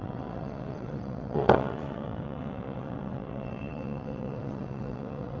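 A single short, sharp knock or click about one and a half seconds in, over steady room noise with a faint hum.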